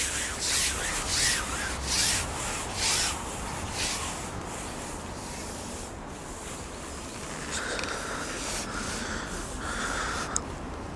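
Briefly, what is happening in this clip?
Hands working the bait and tackle.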